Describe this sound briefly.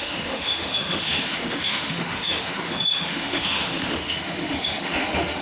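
Fully automatic airline cutlery packing machine running.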